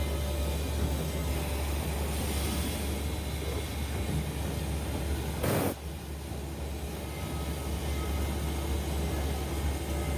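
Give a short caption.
Steady low rumble and hiss inside the cab of the Southern Railway 4501 steam locomotive, with the fire burning in the firebox.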